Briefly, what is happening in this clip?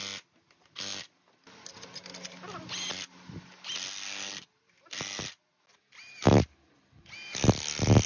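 Short bursts of workshop power-tool and ratchet sounds, cut together with sudden silent gaps between them.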